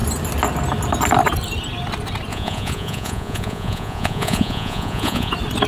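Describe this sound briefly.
Dip-belt chain clinking and scraping against rubber bumper plates as it is threaded through their centre holes.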